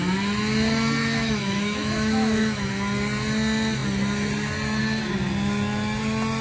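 Chainsaw revving up sharply and running at high speed, its pitch holding with small dips and steps as it works. It drops off abruptly at the end.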